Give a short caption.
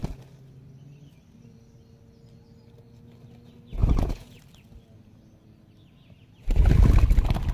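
Spotted doves cooing softly, drawn-out low coos repeating in the background.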